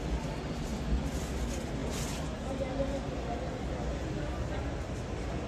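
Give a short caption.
Indistinct background voices and general crowd noise of a busy indoor exhibition hall.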